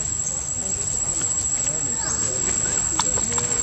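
Outdoor ambience: a steady high-pitched insect drone over a low rumble, with faint, brief vocal sounds and a few clicks in the second half.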